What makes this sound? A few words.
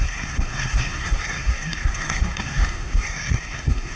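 skis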